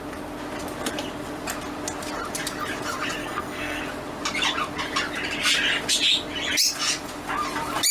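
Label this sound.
cockatiel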